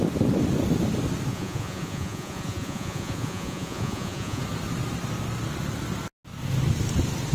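Motorcycle engine running while riding, under a steady hum of road and air noise, with gusts of wind buffeting the microphone at the start and again near the end. The sound cuts out completely for a moment about six and a half seconds in.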